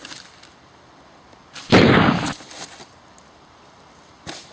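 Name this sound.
gunshot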